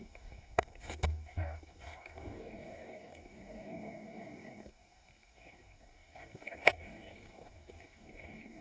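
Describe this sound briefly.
Underwater sound picked up by a diver's camera.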